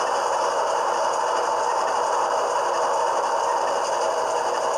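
Sound decoder of an HO scale Athearn GE Dash 9-44CW model diesel locomotive playing a steady diesel engine sound through the model's small onboard speaker.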